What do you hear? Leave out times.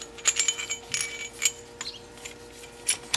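Light metallic clinks and taps of a brake caliper piston retraction tool and its adapter being handled and fitted against a rear caliper piston, coming in short clusters of sharp ticks, with a faint steady hum underneath.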